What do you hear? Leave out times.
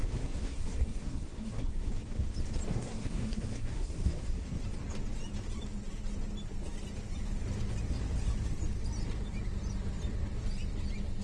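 Mercedes-Benz Actros MP1 2643 truck, with its V6 diesel, heard from inside the cab while driving: a steady engine drone with road and tyre noise.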